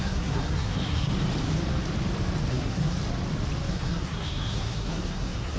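Steady city traffic noise from passing motorbikes and cars, mixed with the continuous splashing of a fountain.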